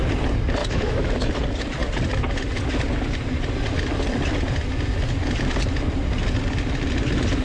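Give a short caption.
Polygon Siskiu N7 full-suspension mountain bike riding a dirt trail: tyre roar on the dirt and bike rattle, with wind rushing over the handlebar-mounted microphone.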